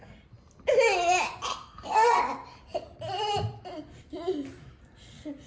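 Toddler laughing in several high-pitched bursts of giggles and squeals, fading toward the end.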